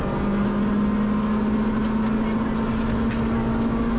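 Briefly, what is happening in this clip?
Rally car engine pulling hard, heard from inside the cockpit.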